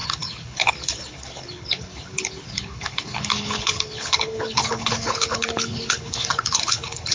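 A dog chewing food off the ground: faint, irregular clicks and crunches of its teeth, one to a few a second.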